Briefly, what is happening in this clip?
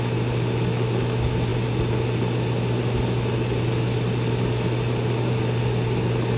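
Steady low hum with an even hiss over it, from a running kitchen appliance next to the cooking pot of ramen.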